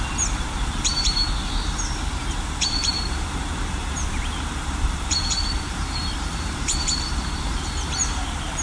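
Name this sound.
bird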